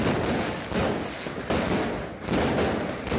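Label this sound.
fireworks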